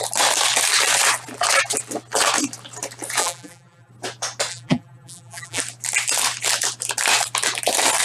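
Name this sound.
card pack wrapper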